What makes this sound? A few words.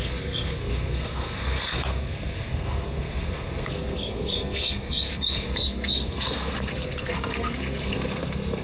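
water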